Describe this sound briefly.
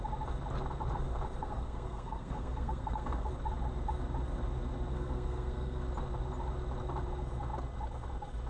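Interior sound of a car driving, picked up by a windshield dashcam: steady engine and tyre rumble on a rough road surface, with small repeated ticks and rattles.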